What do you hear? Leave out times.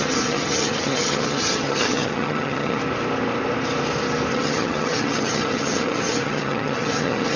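Hand file rasping against a metal workpiece turning in a lathe, over the lathe's steady motor and gear whine. The file is smoothing a rough, uneven turned surface.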